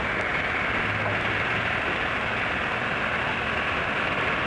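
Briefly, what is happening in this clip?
Steady, noisy din from a steel-frame building site, heard through the hiss and low hum of an old optical film soundtrack.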